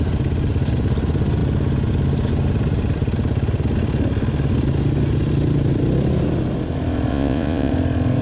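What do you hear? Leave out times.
Husqvarna dirt bike engine heard close up from the bike itself, running steadily at low revs.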